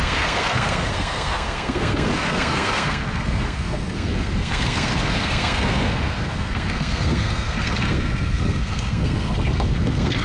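Wind buffeting the microphone over moving water, a steady rushing noise with a few faint ticks.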